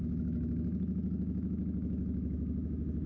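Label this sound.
motorcycle engine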